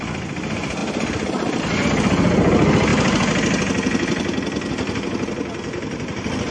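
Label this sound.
engine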